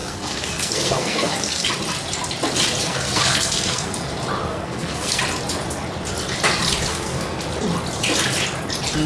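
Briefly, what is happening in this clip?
Water running from a tap into a bathroom washbasin as a man washes his face and hands under it, with scattered splashes and small clicks.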